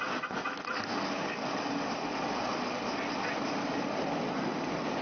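A blimp's propeller engines make a steady drone overhead, with an even rushing noise and no clear beat.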